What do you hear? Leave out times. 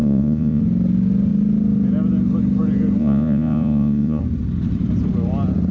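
ATV engines running steadily near idle, with a few brief revs, while voices talk faintly in the background.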